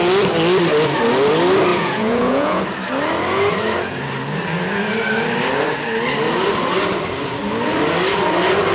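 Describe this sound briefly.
BMW drift cars revving hard, engine pitch climbing and dropping again and again, with tyres squealing and skidding as they drift and spin donuts. The E30's naturally aspirated 4.6-litre V8 is among the engines heard.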